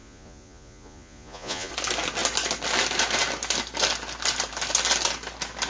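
Plastic bag of shaved almonds crinkling and crackling as it is handled and tipped to pour, starting about one and a half seconds in and stopping near the end.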